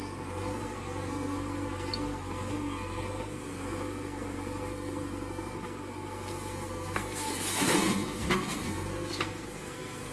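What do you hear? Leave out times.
JCB 3DX backhoe loader's diesel engine running steadily while the backhoe arm digs soil.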